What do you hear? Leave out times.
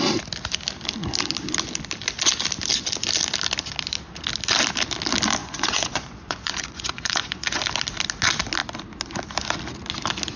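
Plastic wrapper of a 2022 Topps Series 1 baseball card pack being torn open and crumpled by hand.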